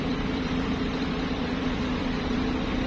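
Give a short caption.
Cat 320B hydraulic excavator's diesel engine running steadily under load as it digs and loads a dump truck, with scattered sharp knocks and clatter of rock and dirt striking the bucket and the truck's steel bed.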